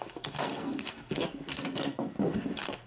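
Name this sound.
plastic bag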